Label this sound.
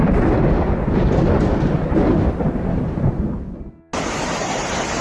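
thunder effect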